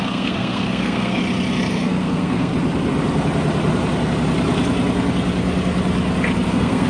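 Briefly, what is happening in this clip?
Universal M25-XP three-cylinder marine diesel idling steadily, running on freshly replaced engine mounts, exhaust riser and hump hose.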